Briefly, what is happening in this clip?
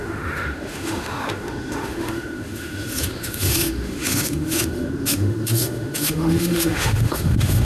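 Handling noise from a phone held close to the face: scattered clicks and rubs with a faint low background hum, and a few weak fragments of a voice.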